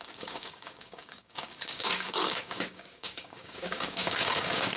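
Wrapping paper being crinkled and torn open by hand, in irregular rustling bursts that are loudest about two seconds in and again near the end.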